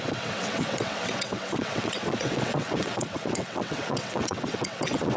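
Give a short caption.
A metal spoon tosses shredded cabbage and red onion in a glass bowl: a steady crisp rustle and squish of the vegetables, with repeated sharp clinks of the spoon against the glass.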